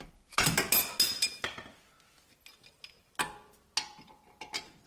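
Hammer blows on a car's brake disc: a quick run of sharp, ringing metal strikes about half a second in, then three more spaced strikes in the second half.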